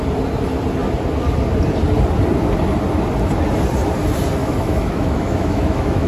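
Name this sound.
station ambience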